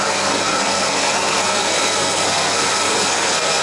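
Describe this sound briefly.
Bosch canister vacuum cleaner running steadily: a continuous rushing noise with a high whine over it.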